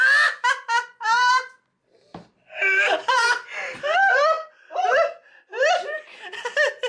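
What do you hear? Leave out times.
A man laughing hard in two long fits of rising and falling bursts.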